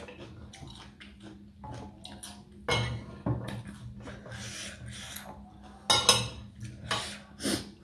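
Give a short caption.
Metal fork and spoon clinking and scraping on a plate, with chewing in between. The clinks come irregularly.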